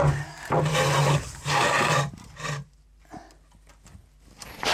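A timber board being slid over the wooden supports of a shelf frame: a few light knocks, then two scraping pushes of wood rubbing on wood, and another knock near the end.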